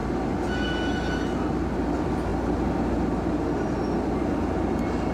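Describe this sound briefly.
Steady low rumble and hum inside the rear cab of a Shizuoka Railway A3000 series electric train.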